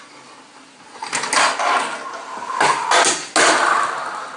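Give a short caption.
Knocks, clicks and rustling of objects being moved and handled, as in someone rummaging for something. The sounds come in two spells with a short quiet gap between them.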